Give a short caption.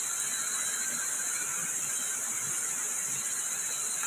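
Steady high-pitched chorus of night insects, unbroken and without distinct strokes.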